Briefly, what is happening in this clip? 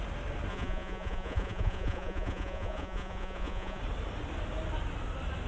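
Busy city street ambience: car traffic driving past with a steady low rumble of engines and tyres, mixed with passers-by talking.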